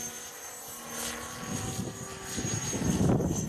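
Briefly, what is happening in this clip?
Electric CopterX 500 RC helicopter flying: a steady high motor whine and rotor tones that shift a little in pitch as it manoeuvres.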